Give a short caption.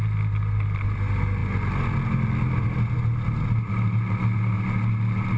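Motor vehicle engine and road noise, a steady low drone whose pitch shifts a couple of times as the engine speed changes.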